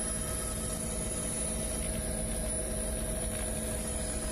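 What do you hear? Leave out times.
Turbine helicopter in flight, heard from on board.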